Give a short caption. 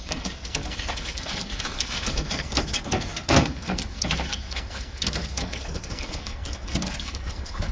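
Bulldog puppy's paws pattering and splashing on the wet, ribbed bed liner of a pickup truck.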